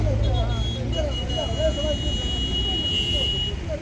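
Bystanders' voices talking over a low rumble of engines and traffic. A steady high-pitched tone sounds for about two and a half seconds, starting about a second in.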